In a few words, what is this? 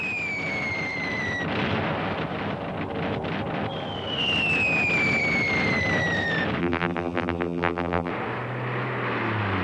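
aerial bomb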